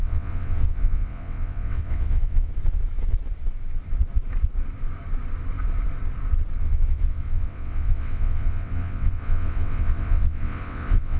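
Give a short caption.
Wind rushing over the mounted camera's microphone as a mountain bike rides fast down a dirt trail, a heavy low rumble with frequent small clicks and rattles from the bike going over the rough ground.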